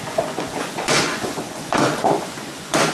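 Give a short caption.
Present wrapping and packaging being torn and crinkled by hand: a run of about seven short, sharp rips and crackles.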